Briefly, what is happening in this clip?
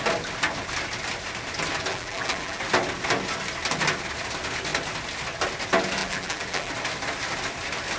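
Rain on a tin roof: a steady hiss of rain with irregular, sharp drop strikes on the metal.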